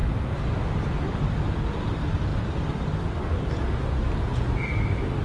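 Steady low rumble of a train that has just run through the station, heard under the station's general background. A short, high whistle sounds about four and a half seconds in.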